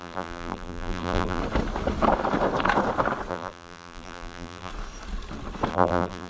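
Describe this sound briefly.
Electric mountain bike riding down a rough trail: tyres crunching over stones and gravel, with clicks and rattles from the bike coming in uneven surges.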